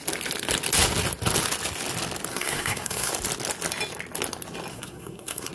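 Plastic zip-top bag crinkling as dry dog kibble is poured from it into a stainless steel bowl, the pellets clicking into the bowl, with one sharp knock about a second in.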